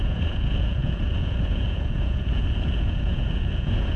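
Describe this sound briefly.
Motorcycle riding noise: wind rushing over the camera microphone.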